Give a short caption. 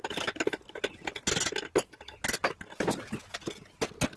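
Hammer striking a punch and a screwdriver to knock the remains of an old broken wooden handle out of the eye of a single-bit axe head held in a vise: a run of irregular sharp metal clinks and knocks.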